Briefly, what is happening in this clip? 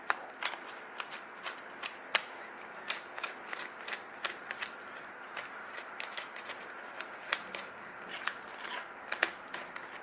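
Metal spoon scraping and digging meat out of a cooked giant isopod's shell, giving many small clicks and scrapes.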